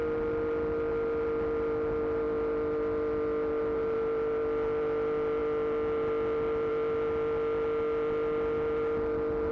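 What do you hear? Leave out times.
Yamaha MT-09's three-cylinder engine through a Yoshimura R55 slip-on exhaust, running at steady cruising revs.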